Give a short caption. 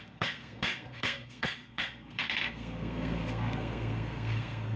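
Ball-peen hammer beating a steel knife blank, cut from a motorcycle brake disc, on an anvil.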